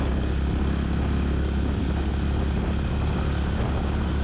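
Motorcycle engine running at a steady cruise, heard from the rider's seat as a constant low drone with a rush of road and wind noise over it.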